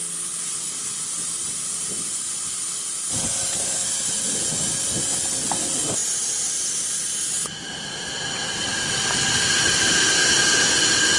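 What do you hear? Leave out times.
Miniature live-steam locomotives venting steam with a steady hiss, across several cuts.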